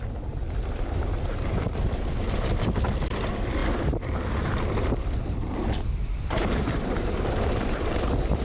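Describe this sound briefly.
Wind buffeting an action camera's microphone on a mountain bike riding fast down a dirt trail, with steady tyre rumble and frequent knocks and rattles as the bike goes over bumps.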